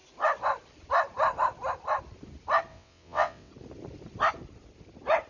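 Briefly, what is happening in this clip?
Indonesian village dog (anjing kampung) barking.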